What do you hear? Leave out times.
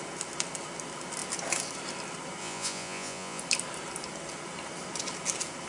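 A plastic utensil spreading cheese spread onto a flat wheat snack bread: faint scrapes and a few soft ticks scattered through, over quiet room tone.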